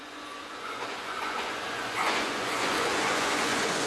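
JR West Kumoya 443 series electric test train running through the station without stopping. Its wheel and rail noise builds as it comes in and is loudest from about two seconds in, as the cars rush past the platform.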